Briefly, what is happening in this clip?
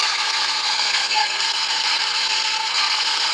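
A steady high-pitched hiss with faint steady whine tones running through it.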